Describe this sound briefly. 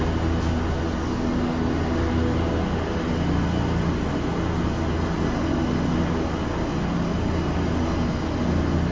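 Police AgustaWestland helicopter running on the ground with its rotors turning: a steady turbine and rotor rumble, heard through glass.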